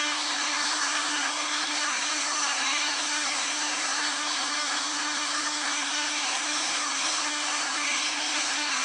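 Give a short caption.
TexAC TA-01-049 2000 W heat gun switched on: a few clicks.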